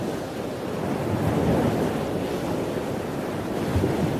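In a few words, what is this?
sea waves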